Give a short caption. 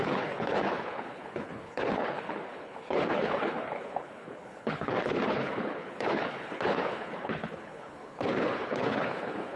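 Fireworks display.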